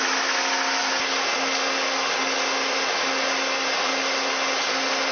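Microweily metal lathe running steadily while its tool cuts a new hydraulic cylinder gland from a large round blank. It gives an even hiss with a low hum under it.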